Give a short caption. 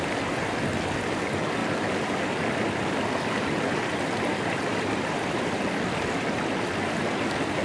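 Shallow stream rushing over rocks and riffles: a steady, even rush of water.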